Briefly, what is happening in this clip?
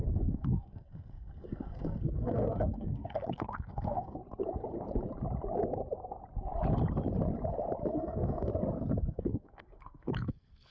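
Stream water.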